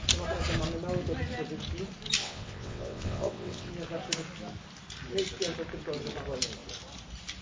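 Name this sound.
carabiners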